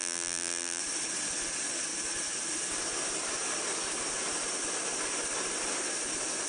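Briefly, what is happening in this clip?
Horizontal band sawmill running, its blade cutting lengthwise through a coconut palm log on the moving carriage.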